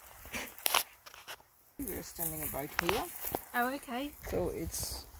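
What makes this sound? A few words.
footsteps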